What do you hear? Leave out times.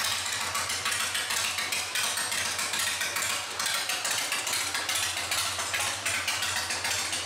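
Harley-Davidson Fat Boy's air-cooled Twin Cam 88B V-twin idling steadily through aftermarket exhaust pipes, a loud, rapid pulsing.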